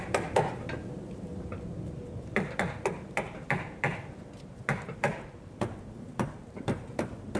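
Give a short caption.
Hammer tacker striking again and again as it staples roofing underlayment onto the wooden roof boards, with hammer blows mixed in: sharp smacks in quick runs and single strikes, with short pauses between.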